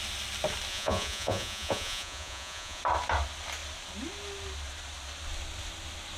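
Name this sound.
frying food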